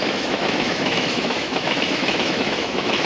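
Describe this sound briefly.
Container freight train passing close by, its wagon wheels knocking over the rail joints in a steady rhythm.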